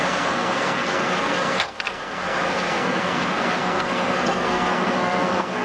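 Trailer-mounted vacuum excavator running: a steady rushing noise with a steady whine through it, which drops out briefly about one and a half seconds in and comes back.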